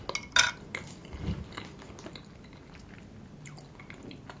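A metal fork clicking against a dessert plate, loudest just over half a second in, with faint soft chewing of cheesecake.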